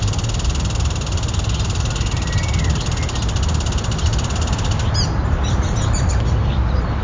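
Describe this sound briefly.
Outdoor nature ambience with birds: a steady low rumble and hiss, with scattered short bird chirps.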